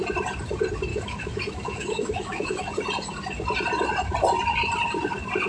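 Passenger train running, heard from inside a moving coach: a steady rumble with a fast, uneven rattle of wheels on rails and coach fittings. A brief steady whine rises above it about three and a half seconds in.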